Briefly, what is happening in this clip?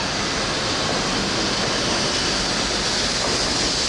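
E7/W7-series Shinkansen train pulling out of the station, its cars rolling past with a steady rushing noise.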